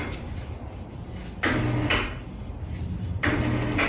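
Auxx-Lift ceiling storage lift being adjusted: short mechanical whirring bursts with clicks, repeating about every one and a half to two seconds, as its inside adjustment screw is turned to the right and the lift creeps up to set its ceiling stop.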